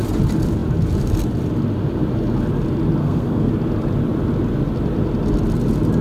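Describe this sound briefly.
Car road and engine noise heard from inside the cabin while driving.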